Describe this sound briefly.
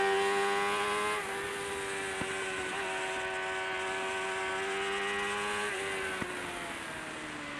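Kawasaki ZXR400's inline-four engine running at high revs, heard onboard with air rushing past.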